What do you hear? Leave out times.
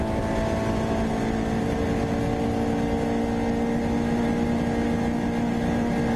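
A racing car's engine heard from inside its stripped, roll-caged cabin, held at steady revs while driven hard.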